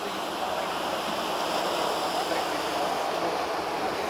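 MTO Sport autogyro's engine and propeller at a distance, a steady rushing drone that slowly grows louder as it approaches, mixed with wind and surf noise.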